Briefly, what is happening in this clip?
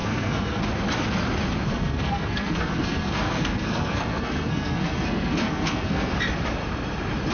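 Container train of loaded flat wagons rolling past close by: a steady rush of wheel and rail noise with the clickety-clack of wheels over rail joints.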